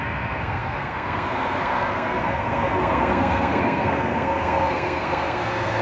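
Airliner on approach, its engine noise a steady rumble with a faint whine, growing slowly louder as it nears.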